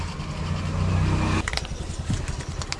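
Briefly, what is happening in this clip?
Bus engine idling with a steady low hum, with a few sharp knocks over it.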